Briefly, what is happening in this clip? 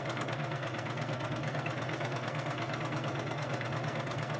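Babylock coverstitch machine sewing at a steady, fast speed, with a rapid, even needle-and-motor rhythm as it stitches binding onto fabric.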